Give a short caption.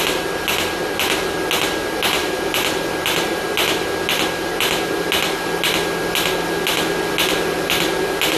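Andeli inverter TIG welder in its pulsed 'cold' spot-weld mode, firing the arc in short pulses on thin stainless exhaust tubing.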